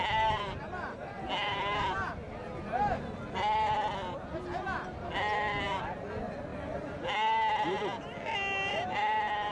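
Penned sheep and goats bleating: a string of about seven calls, roughly one a second, some long and quavering, over a background of market crowd noise.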